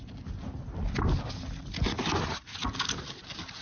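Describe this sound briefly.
Handling of a CD jewel case and its paper booklet. The booklet's pages rustle and crinkle as they are turned.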